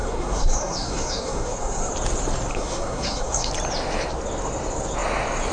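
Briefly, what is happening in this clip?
Forest ambience: a bird repeating short high calls that slide down in pitch, over a steady high insect whine.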